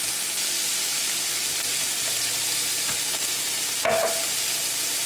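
Chopped onions with ginger and garlic paste sizzling steadily in hot oil in a frying pan. A single sharp click sounds about three and a half seconds in.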